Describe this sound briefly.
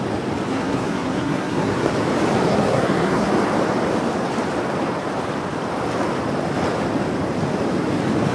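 Ocean surf: waves breaking and washing in one after another.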